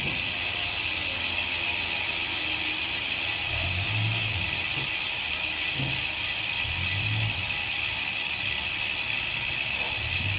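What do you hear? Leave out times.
Weapon Animal Pro ratchet rear hub freewheeling on a spinning mountain-bike rear wheel: a continuous high, rapid clicking buzz that fades slowly as the wheel loses speed. The hub has gone a year of use without maintenance.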